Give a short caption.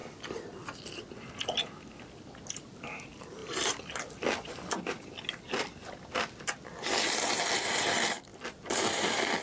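A person eating clam noodle soup close to the microphone: slurping noodles and broth, chewing, with many small clicks.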